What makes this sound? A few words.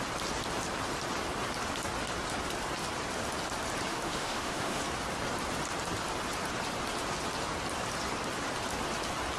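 rain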